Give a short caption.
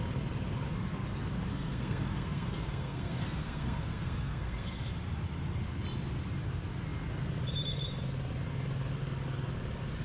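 Busy street traffic, mostly small motorcycles, with a steady engine rumble and several short horn toots.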